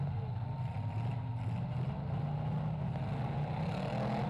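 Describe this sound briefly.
Demolition derby cars' engines revving up and down as they manoeuvre, several engines overlapping, with a few sharp knocks among them.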